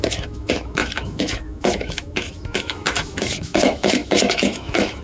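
Irregular clicks and light taps, several a second, from a plastic bowl being tipped and scraped out by gloved fingers as thick mustard marinade slides out. The taps bunch up and grow louder about four seconds in.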